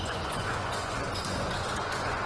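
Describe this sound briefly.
A volleyball being bounced on a wooden gym floor before a serve: faint taps over the hall's background noise, with a few brief high squeaks.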